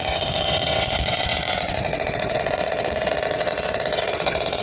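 Small two-stroke petrol engine of a 1/5-scale RC off-road car running steadily, its rapid firing pulses giving an even, fast beat.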